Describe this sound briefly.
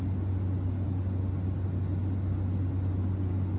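Steady drone of the Cessna 208B Grand Caravan's single Pratt & Whitney PT6A turboprop engine and propeller in flight, heard from inside the cabin, with a strong low hum under a wash of airflow noise.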